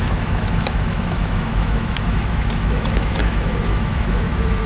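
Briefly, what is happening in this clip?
Steady low outdoor rumble, with a few faint clicks and taps scattered through it.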